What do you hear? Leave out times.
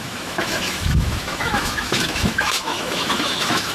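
Kitchen knife slicing raw squid on a wooden chopping board: irregular knocks and clicks of the blade against the board.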